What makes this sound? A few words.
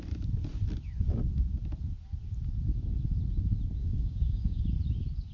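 fish splash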